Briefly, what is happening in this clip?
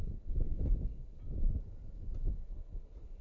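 Wind buffeting an action camera's microphone high up on an exposed jump platform: an uneven, gusting low rumble.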